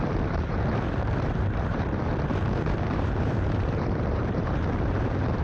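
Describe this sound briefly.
Yamaha X-MAX 250 scooter's single-cylinder four-stroke engine running at a steady high cruising speed, under a loud, continuous rush of wind over the microphone, in a road tunnel. The sound stays steady throughout, with no shifts or revving.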